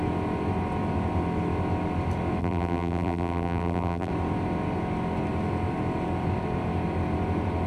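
Steady drone of a jet airliner's engines and airflow heard inside the passenger cabin during the climb after take-off: an even rumble with a few steady tones held above it.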